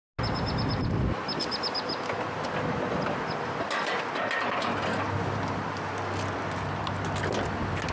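Outdoor ambience with a few sharp clicks and knocks as a man handles a raised truck hood and the cab door handle. Quick runs of small high chirps in the first two seconds.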